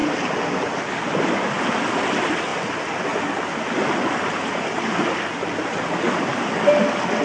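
Small waves of a calm sea washing onto a stony shore, a steady hiss that gently swells and eases. Harp notes come in near the end.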